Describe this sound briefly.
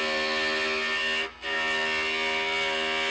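Glass grinder motor running with a steady hum.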